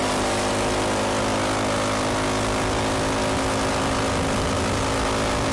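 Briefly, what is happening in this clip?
Predator 224cc single-cylinder engine on an RT200 minibike, built with a flat-top piston and billet rod and running an E50 ethanol blend. It idles.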